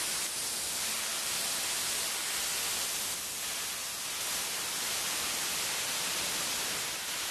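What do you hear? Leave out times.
A steady hiss of noise, strongest in the high range, swelling and easing a little in strength.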